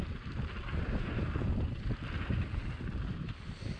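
YT Capra Core 1 MX full-suspension mountain bike riding fast down a dirt singletrack: a steady rumble of wind buffeting the microphone and tyres rolling over dirt, with constant small rattles and knocks from the bike over bumps.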